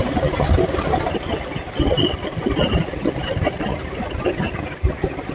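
Motorcycle riding at road speed: wind buffeting the microphone in uneven gusts over a faint engine hum and road noise, with a few sharper gusts.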